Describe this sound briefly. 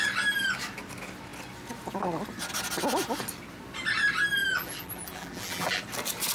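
Sandpaper rubbed by hand along a curved laminated wooden strip.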